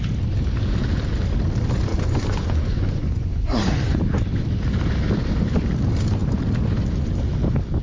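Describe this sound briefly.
Wind buffeting the microphone over mountain bike tyres rolling on a dirt trail during a downhill run, a steady loud rumble.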